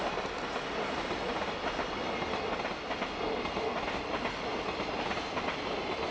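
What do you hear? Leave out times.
Freight train of Koki container flatcars hauled by an EF65 electric locomotive rolling past, a steady rumble of wheels on rail with clickety-clack over the rail joints.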